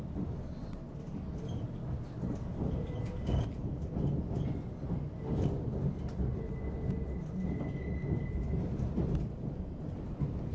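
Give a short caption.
Inside a Class 720 electric multiple unit on the move: a steady low rumble of wheels running on the track, with occasional faint clicks over the rails.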